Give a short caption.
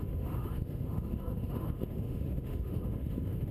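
Steady wind rush on the camera over the running engine of a Honda Gold Wing motorcycle cruising at highway speed.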